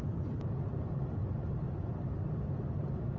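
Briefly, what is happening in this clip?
Steady low drone of an Airbus A350-900 cabin in cruise: airflow and engine noise, with a few faint clicks.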